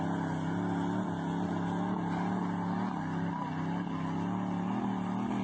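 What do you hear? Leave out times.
Lifted pickup truck on oversized tires, its engine running hard under throttle at a fairly steady pitch with small wavers.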